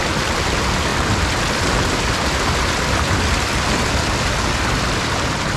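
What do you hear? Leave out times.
Steady rush of fast-flowing stream water, an even hiss with no break.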